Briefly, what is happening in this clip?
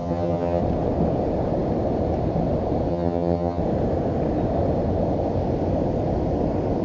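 Steady low rushing noise of wind on the microphone.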